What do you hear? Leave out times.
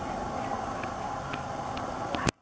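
Steady outdoor background noise.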